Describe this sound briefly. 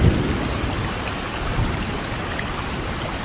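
Steady rushing outdoor noise with low rumbles.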